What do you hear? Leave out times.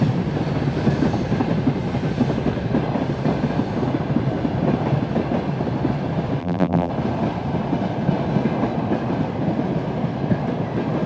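Railway wagons rolling past on the track, wheels clattering over the rail joints.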